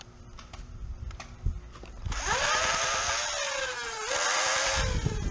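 A motorised flywheel Nerf blaster firing a long full-auto burst to empty its magazine, the motor whine falling in pitch as the flywheels bog under the feeding darts. The whine jumps back up about two seconds later and falls again as firing goes on.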